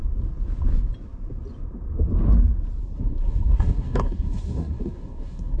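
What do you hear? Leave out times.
Electric Tata Punch EV crawling over a heavy rock bed of loose stone blocks: a low rumble with a few knocks and creaks from the tyres and suspension working over the stones.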